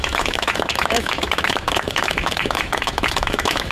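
A small group of people clapping their hands in steady, fast applause, with some voices mixed in.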